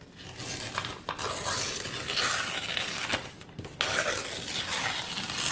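A sheet of paper being torn slowly along the wavy edge of a tear ruler, in two long pulls with a short break about three and a half seconds in.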